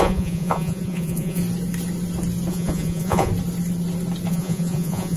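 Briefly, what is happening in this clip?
A metal spoon and a slotted spatula knocking and scraping in a non-stick frying pan as banana fritters (maruya) in batter fry in shallow oil, with a faint sizzle.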